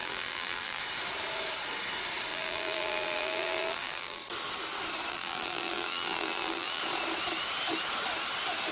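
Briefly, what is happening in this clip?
Corded electric chainsaw cutting through thick wood, its motor whine wavering in pitch under load.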